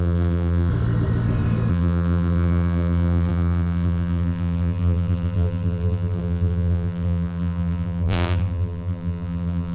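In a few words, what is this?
air compressor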